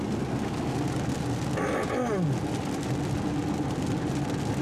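Inside a car driving through heavy rain: steady road and engine noise with rain on the car body and windshield. A short voice sound comes about two seconds in.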